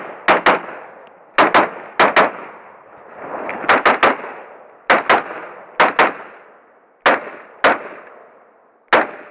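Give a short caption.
Semi-automatic carbine fired in a rapid string, mostly quick pairs and triples of sharp shots with short pauses between groups, each shot trailing off in a brief echo.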